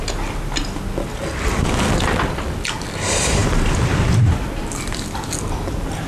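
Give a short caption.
A person chewing a mouthful of rice, spinach and small salir fish close to the microphone, with crunches and sharp mouth clicks scattered throughout.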